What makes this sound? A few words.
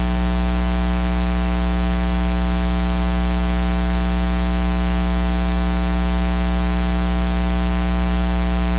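electrical hum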